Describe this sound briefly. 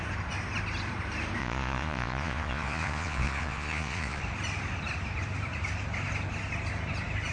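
A large flock of birds calling continuously, many calls overlapping into a dense chorus, over a steady low rumble.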